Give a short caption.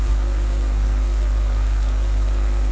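Steady low hum with a hiss behind it, the background noise of the recording setup.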